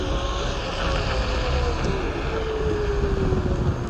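Onewheel V1 hub motor whining as the board rolls, the pitch falling slowly as it loses speed, over a low rumble of wind and tyre noise on asphalt.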